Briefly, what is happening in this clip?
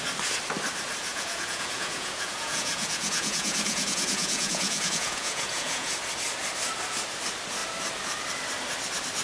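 Lyra coloured pencil shading on paper.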